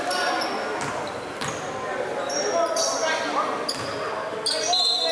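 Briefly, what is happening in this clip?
Live basketball play in an echoing gymnasium: a basketball dribbling and bouncing on the hardwood floor with many short knocks, under steady shouting from players and onlookers.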